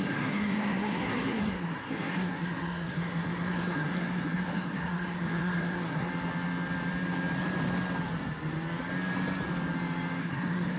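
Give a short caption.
Snowmobile engine running under way at trail speed.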